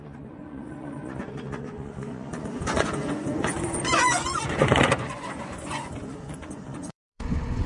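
Compact track loader (tracked skid steer) running and driving up over a dirt pile with a loaded bucket, its engine growing louder as it comes closer. Metallic squeaks and clatter from the machine are loudest about halfway through.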